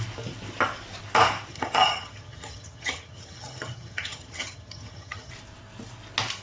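Hands in plastic gloves mixing and kneading dough in a glass mixing bowl, with a scattering of short knocks and clinks as the glass bowl shifts on the stone counter and is struck by the hands; the loudest come about a second in.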